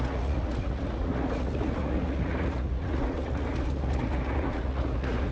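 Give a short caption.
Mountain bike running fast down a dry dirt trail: heavy wind rush on the microphone over the rumble of the tyres, with frequent clicks and rattles from the bike over bumps.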